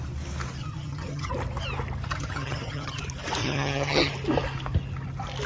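A steady low hum runs under open-air lakeshore ambience, with a brief cluster of faint short sounds about three and a half seconds in.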